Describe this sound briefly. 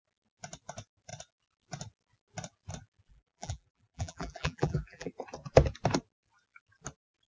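Computer keyboard keystrokes and mouse clicks.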